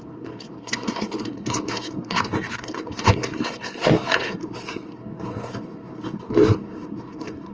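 Plastic bags and foil trading-card packs being handled and shuffled: irregular crinkling and rustling with soft taps, loudest about four seconds in.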